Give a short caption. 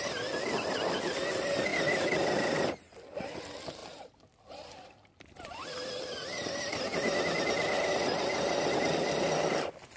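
An RC scale crawler's electric motor and gearbox whine in repeated bursts as the throttle is applied and released while the truck climbs through mud. The pitch rises and falls within each burst, and each burst cuts off sharply.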